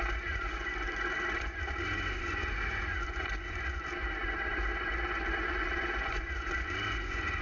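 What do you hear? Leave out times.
A column of motorcycles riding past one after another in the opposite direction, their engines sliding in pitch as each goes by. Under them is a steady engine drone and heavy wind rumble on the microphone of the moving vehicle.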